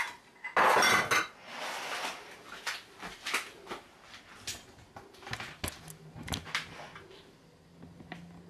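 Kitchen handling sounds: a run of clicks and knocks of utensils and containers on a countertop, the loudest and longest about a second in, then thinning to scattered light taps.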